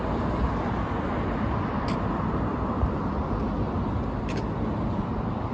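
Steady outdoor background noise: a low rumble and hiss of distant road traffic, with two faint ticks.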